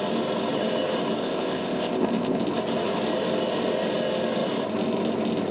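Bench drill press running with a wire wheel in its chuck, a small part held in locking pliers against the spinning wire brush: a steady scratching of wire on metal over the motor's hum, cleaning the part up.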